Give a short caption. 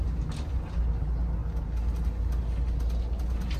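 Shuttle bus driving: a steady low engine and road rumble, with scattered faint clicks and rattles.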